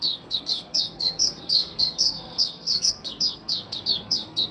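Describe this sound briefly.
Caged white-eye (mata puteh) singing a long, fast run of high twittering notes.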